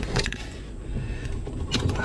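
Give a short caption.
Nylon trimmer cord being fed down a refrigerator's plastic defrost drain by hand: scattered scrapes, clicks and rustles of the cord and fingers against the plastic drain opening and the wire shelf, over a steady low hum.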